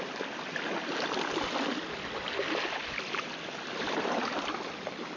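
Shallow water washing and lapping, a steady fizzing wash with many small irregular splashes and trickles.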